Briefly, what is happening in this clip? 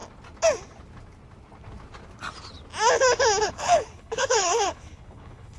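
Baby laughing in two bouts of short, high giggles.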